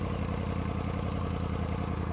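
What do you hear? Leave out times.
Sport motorcycle engine running steadily at low revs as the bike rolls slowly.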